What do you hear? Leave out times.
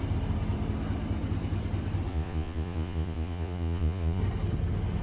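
Ram pickup truck's engine running with a steady low hum as the truck creeps slowly forward at low speed.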